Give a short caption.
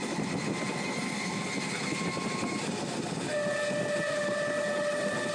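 Passenger train running, heard from an open carriage window: a steady rush and rattle of the moving carriage and wheels.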